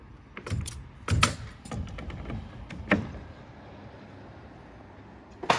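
Pneumatic nail gun firing into plywood roof sheathing: several sharp bangs at uneven intervals, a few close together about a second in and a last one near the end.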